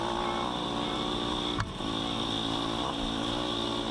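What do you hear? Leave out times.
Dirt bike engine running under throttle, heard from on the bike as it is ridden over rough ground, its note shifting as the throttle changes.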